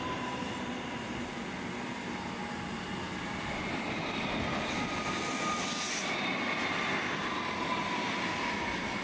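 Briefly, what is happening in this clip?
Comeng electric multiple-unit suburban train running past, a steady rolling rumble of wheels on rail with whining traction-motor tones that slowly fall in pitch as it draws away.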